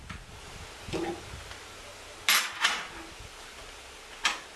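Metal clinks of an open-end wrench against the freshly fitted plug and the aluminium manifold of a hydraulic lift pump: two sharp clicks close together about halfway through and one more near the end.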